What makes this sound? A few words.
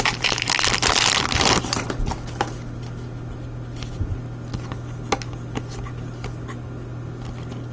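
card pack wrapper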